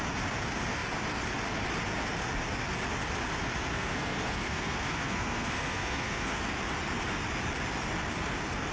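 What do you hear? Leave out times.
Flash-flood torrent of muddy water rushing under a bridge arch: a loud, steady rush that doesn't let up.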